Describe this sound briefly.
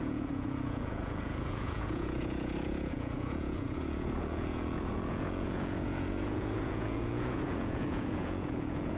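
Honda CRF450RL's single-cylinder four-stroke engine running as the dual-sport motorcycle is ridden, its note rising and falling with the throttle.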